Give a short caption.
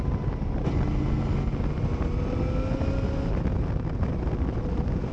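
Onboard sound of an open-cockpit Cobra-style race car at racing speed: heavy wind buffeting on the microphone over the engine, whose note rises under acceleration several times and briefly drops away in a few places.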